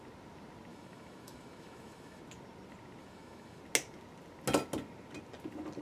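Wire cutters snipping off the excess end of a 20-gauge wire wrap: one sharp click about four seconds in, followed by a few softer clicks as the tool and wire are handled.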